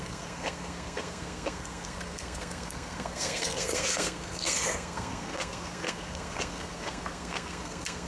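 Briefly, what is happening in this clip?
Eating noises close to the microphone: chewing and many small mouth and finger clicks as rice noodles with shrimp are picked up by hand and eaten.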